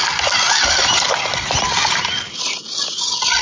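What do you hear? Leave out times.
Small electric RC crawler truck whirring in stop-and-start stretches as its motor and gears drive it along a bark-covered fallen trunk, with small clicks and crackles of its tyres on the bark. There are three longer runs with pauses between.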